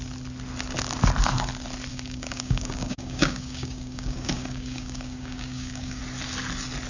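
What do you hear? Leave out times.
Silicone spatula folding thick, wet cake batter in a glass bowl: soft squelching and scraping, with several sharper knocks against the bowl. A low steady hum runs underneath.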